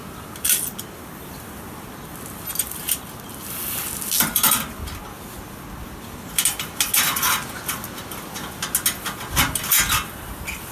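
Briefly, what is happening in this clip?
Irregular metal clinks and scrapes as a chrome exhaust tip is worked by hand onto a pickup truck's tailpipe.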